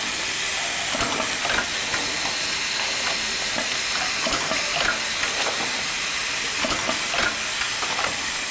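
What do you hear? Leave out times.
Steady hiss with a scatter of small clicks, taps and crackles as a manual labeling machine is worked by hand and plastic film is handled.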